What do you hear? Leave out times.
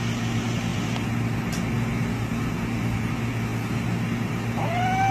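A steady low hum.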